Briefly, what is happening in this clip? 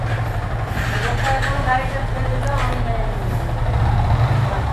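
Yamaha R15's single-cylinder engine running steadily with a low drone.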